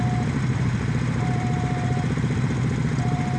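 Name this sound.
crossing alarm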